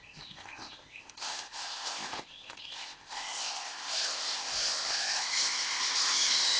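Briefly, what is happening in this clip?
Cordless drill/driver driving a screw through a vinyl rub rail into a boat's cap.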